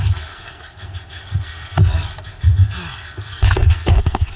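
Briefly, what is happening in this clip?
A cyclist breathing hard as he recovers from a roller interval, his breath puffing on the nearby microphone as irregular low thumps and hiss.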